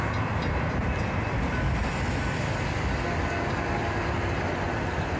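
Freight train rolling slowly past: a steady low rumble with a few faint, steady high tones above it. A short sharp click right at the start.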